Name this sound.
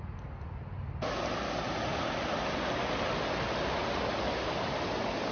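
stream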